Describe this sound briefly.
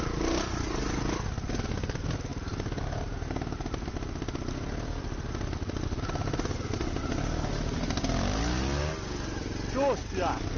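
Trial motorcycle engine running at low revs while ridden slowly over rough ground, its pitch rising and falling with small throttle changes.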